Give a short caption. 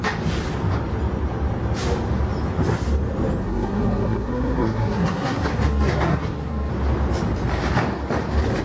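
Garbage truck working nearby.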